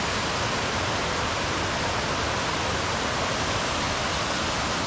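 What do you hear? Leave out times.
Waterfall: a steady, even rush of falling water that grows slightly louder over the stretch.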